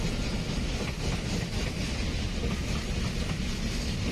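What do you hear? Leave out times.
Container freight train of loaded flat wagons running past close by behind an Indian Railways WAG-7 electric locomotive: a steady, loud rumble of steel wheels on the rails with clickety-clack over the rail joints.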